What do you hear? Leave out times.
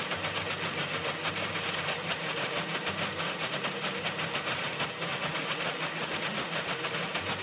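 Countertop blender running steadily at speed, pureeing cooked, softened apples and spices into smooth apple butter.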